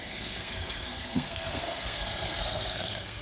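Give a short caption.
Kitchen faucet running steadily, the stream splashing onto a raw turkey being rinsed in a stainless steel sink.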